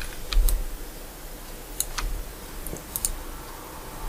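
A few faint computer mouse clicks, coming roughly in pairs, over a low background hum.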